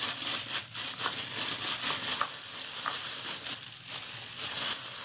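Thin plastic glove rustling and crinkling as a gloved hand kneads and squeezes mashed cassava with spice paste in a bowl, with many small irregular clicks.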